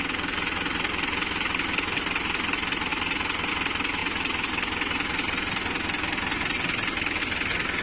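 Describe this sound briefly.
Mahindra 605 DI-i Arjun Novo tractor's four-cylinder diesel engine running steadily with the bonnet open, its radiator freshly cleared of packed straw that had been making it overheat.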